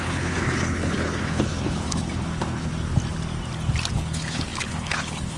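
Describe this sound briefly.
Hands sloshing and groping in shallow muddy water, with scattered small splashes, over a steady low engine hum.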